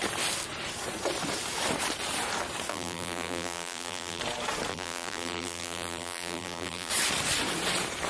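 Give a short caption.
Handling noise from a camera being carried and moved about: rustling against clothing.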